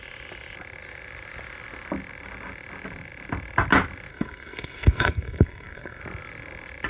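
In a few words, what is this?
sign slider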